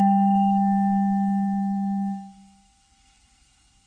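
Vibraphone notes ringing on after a chord struck just before: a strong low note and a fainter higher one held steadily. The low note is cut off about two and a half seconds in, and the higher one dies away soon after.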